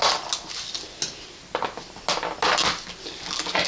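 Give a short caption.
Packing tape being cut and pulled off a cardboard box: irregular scrapes, clicks and crackles of the tool and tape against the cardboard.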